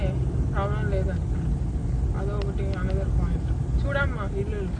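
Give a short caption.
A car driving, heard from inside the cabin.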